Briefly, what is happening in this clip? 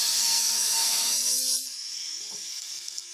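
Dremel rotary tool with a thin cut-off wheel grinding into the metal side of a tin can: a loud, harsh grinding over the motor's whine.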